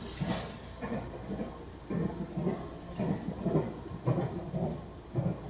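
Running sound inside a TRA Puyuma Express (TEMU2000 tilting electric multiple unit) passenger car on the move: a steady low rumble from wheels and track that pulses unevenly about twice a second, with a few faint ticks.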